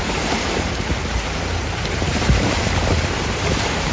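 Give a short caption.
Small waves breaking and washing over a rocky, stony shore in a steady hiss of surf, with wind buffeting the microphone in irregular low gusts.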